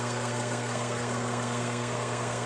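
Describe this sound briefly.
Metal lathe running steadily under power feed with a constant motor hum while a cutting tool takes a light facing cut across a 50cc two-stroke four-wheeler cylinder head. The cut trues the head's warped, dished gasket face flat so that it seals and holds compression.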